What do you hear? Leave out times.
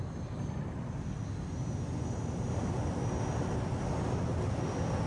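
Aircraft noise: a steady rumbling drone that slowly grows louder, with a faint high whistle above it.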